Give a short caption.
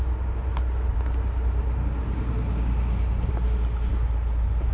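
Car driving, heard from inside the cabin: a steady low rumble of engine and tyres, with scattered small knocks and rattles.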